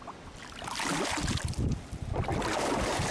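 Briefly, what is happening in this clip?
A hooked fish thrashing and splashing at the water's surface beside the boat, in two long bursts of splashing.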